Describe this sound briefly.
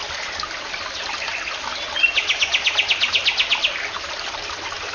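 Small songbirds chirping.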